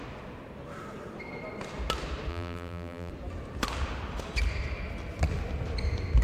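Badminton rally in a large hall: sharp cracks of rackets striking the shuttlecock about every couple of seconds, with short shoe squeaks and heavy footfalls on the court as the players move.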